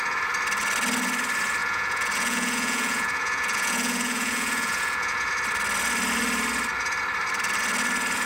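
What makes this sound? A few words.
wood lathe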